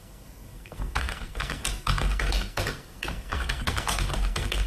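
Typing on a computer keyboard: a quick run of keystrokes that starts about half a second in and stops shortly before the end.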